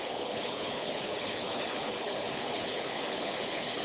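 Sliced onions and bitter gourd frying in hot ghee with a steady sizzle, the onions starting to brown.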